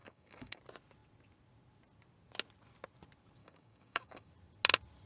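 Handling noise of wires being twisted together by hand on a wooden workbench: scattered light clicks and taps, with a short louder rattle near the end.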